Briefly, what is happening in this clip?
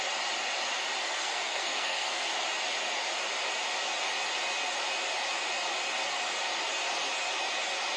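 iTeraCare THz wand's built-in fan blowing steadily, a hair-dryer-like rush of air at an even level.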